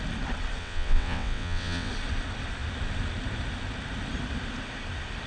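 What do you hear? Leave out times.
Steady rush of shallow river rapids.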